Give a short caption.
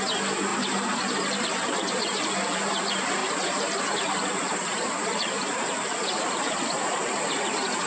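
Steady high-pitched insect buzz.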